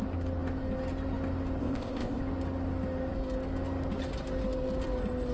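Log skidder's diesel engine running steadily under way, heard from inside the cab, with an even pitch throughout.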